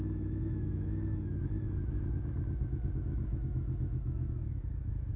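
Exhaust of a Honda VFR's V4 engine through a home-built muffler, running steadily at low revs as the bike rolls slowly along; a deep, even exhaust note.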